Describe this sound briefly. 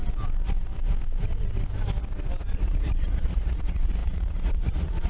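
Steady low rumble of a car driving, heard from inside the cabin, with indistinct voices over it.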